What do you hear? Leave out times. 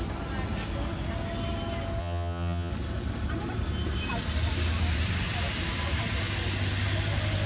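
Busy street background.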